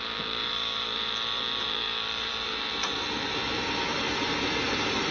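Worcester 30si combi boiler starting up on its newly fitted fan: a steady hum, then the rushing of the fan and burner grows steadily louder from about two and a half seconds in.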